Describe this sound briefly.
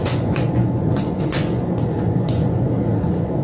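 Folded magazine-paper strips rustling and crackling as they are hand-woven through the paper uprights of a basket, with about four short sharp crackles.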